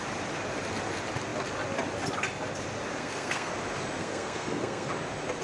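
Robotic packaging line running: a steady mechanical rattle from the roller conveyor and machinery, with sharp clicks and clacks now and then.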